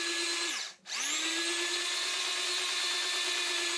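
Small battery motor of a handheld cordless mini food chopper running with a steady whine, its blades spinning against a green onion without chopping it. The motor has very little torque. It winds down about a second in, is switched on again and spins back up, then winds down at the very end.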